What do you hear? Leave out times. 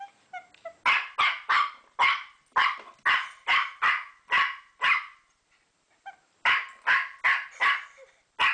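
A small puppy barking at a spring door stopper: sharp, high barks in quick runs of several at a time, with short pauses between the runs.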